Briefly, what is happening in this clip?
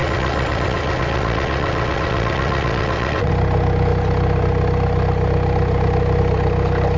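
Narrowboat's inboard diesel engine running steadily with an even low chug, heard from on board the boat.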